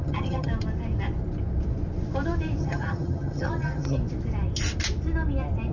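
Steady low rumble of a JR Shonan-Shinjuku Line train running, heard from inside the Green Car, with voices over it. A short sharp noise comes about four and a half seconds in.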